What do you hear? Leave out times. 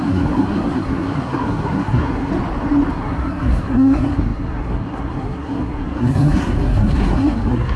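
Electric double-decker Hong Kong tram running along its tracks, a steady low rumble of wheels on rails and motor with street traffic.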